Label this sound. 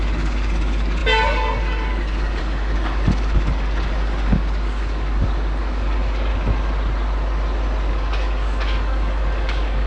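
locomotive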